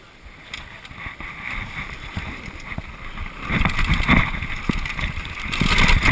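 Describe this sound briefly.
Downhill mountain bike ridden fast over a rough dirt track.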